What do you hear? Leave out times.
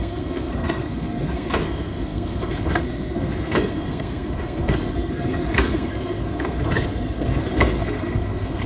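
SPM-80 sauce sachet packaging machine running: a steady mechanical hum and rumble with a regular clicking beat from its sealing and cutting cycle as filled sachets are made.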